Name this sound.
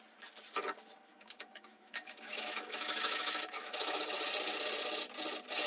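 sandpaper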